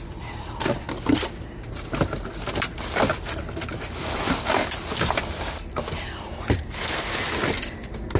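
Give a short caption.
Cardboard boxes and plastic wrap being shifted and handled, making irregular rustles, crinkles and knocks.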